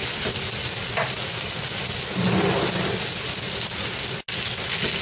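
Sabudana paratha sizzling and crackling in oil on a hot tawa griddle. The sound cuts out for an instant about four and a half seconds in.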